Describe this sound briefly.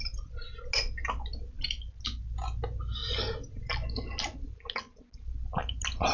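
A person chewing food close to a microphone, with wet mouth clicks and smacking. A few sharper clicks of metal chopsticks against a steel bowl come through.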